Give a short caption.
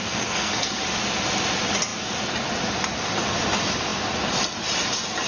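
Food frying in hot oil in a pan, a steady sizzle, with a utensil stirring and clicking against the pan now and then.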